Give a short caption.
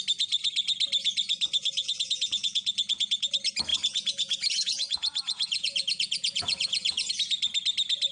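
Lovebird in its long unbroken 'ngekek': a fast, high chatter of rapid ticks that runs on without a pause.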